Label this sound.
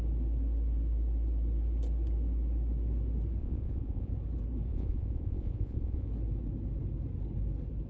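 car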